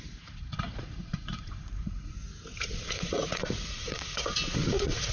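Food sizzling in a metal pot over a wood campfire, with the fire crackling and scattered sharp clicks that grow busier from about halfway through. A loud brief clatter comes just before the end.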